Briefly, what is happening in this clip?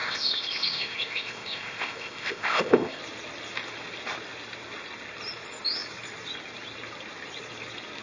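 Birds chirping now and then over a steady outdoor background with insects.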